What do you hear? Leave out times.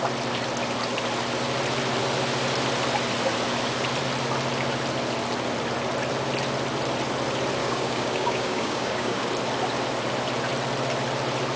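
Potter's wheel running with a steady low hum while wet hands shape the rim of a large spinning clay pot, making a continuous watery swishing.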